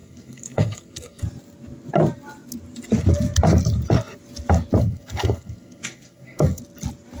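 Large kitchen knife chopping cooked pork carnitas on a wooden cutting board: about nine irregular knocks of the blade hitting the wood, with a quick cluster of strokes in the middle.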